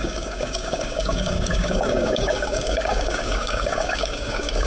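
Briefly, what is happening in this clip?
Underwater ambience with a steady hum.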